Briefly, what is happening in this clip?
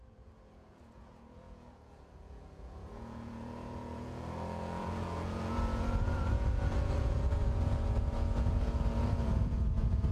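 A vehicle engine running hard.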